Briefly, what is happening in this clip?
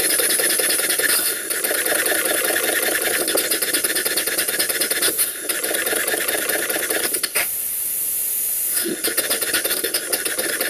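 Stuart No. 1 model steam engine running, its valve timing newly reset: a quick, even train of exhaust beats and mechanical clicks over a steady hiss.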